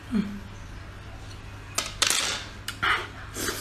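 Close-up eating sounds: slurping and sucking sauce-coated sea snail meat off a bamboo skewer and chewing it, in several short, wet bursts.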